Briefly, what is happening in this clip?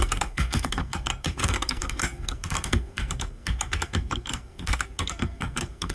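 Fast continuous typing on a Lifesum 84-key tenkeyless mechanical keyboard with red linear switches.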